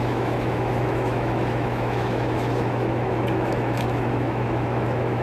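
Steady hum and whoosh of a running fan, with a few faint chewing clicks.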